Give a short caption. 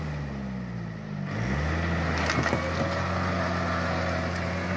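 Diesel tractor engine running steadily as the tractor pulls a rotary tiller through a wet rice paddy.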